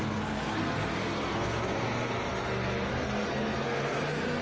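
Bone Shaker monster truck's engine running loud at fairly steady high revs as the truck drives.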